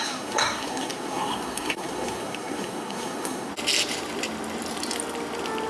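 Stainless steel muddler crushing mint leaves in a glass: two sharp clinks of metal on glass near the start, then faint squishing and grinding, with a short crunch about four seconds in.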